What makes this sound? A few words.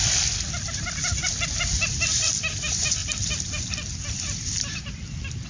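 bird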